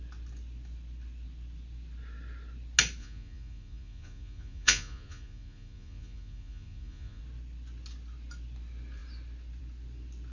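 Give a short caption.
Scattered sharp clicks and taps of plastic as a router's circuit board and antenna wires are handled and pressed back into its plastic case, over a steady low hum.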